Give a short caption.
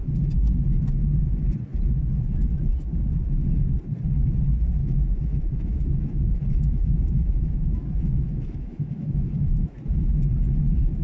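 Jet airliner cabin noise in flight: a steady low rumble of engines and rushing air, heard from inside the passenger cabin, dipping briefly a few times.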